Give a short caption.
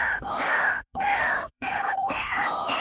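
Lure recording of white-breasted waterhens calling.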